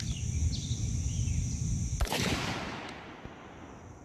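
A single rifle shot from an AR-style rifle chambered in .300 HAM'R, about two seconds in, its report echoing away over about a second.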